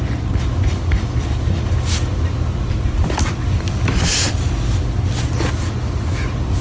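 A pen writing on paper: short scratchy strokes at uneven intervals, the longest about four seconds in, over a low steady hum.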